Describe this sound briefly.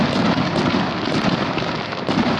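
Starmine fireworks barrage.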